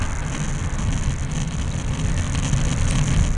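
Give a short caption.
Wind buffeting the camera's microphone with road rumble while riding a bicycle uphill on a paved road.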